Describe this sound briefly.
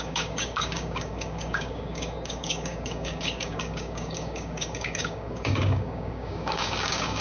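A fork beating raw eggs in a ceramic bowl.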